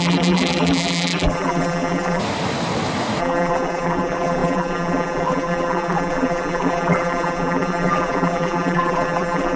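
Steady rush of falling water from a waterfall, an even hiss across all pitches that cuts in louder about a second in.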